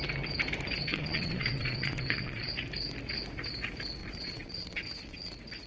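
A cricket chirping in an even rhythm, about four chirps a second, over the crackling of a campfire. A low ringing tone dies away in the first second or two, and the whole sound fades out near the end.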